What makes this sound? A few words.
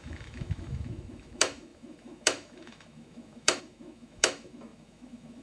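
gears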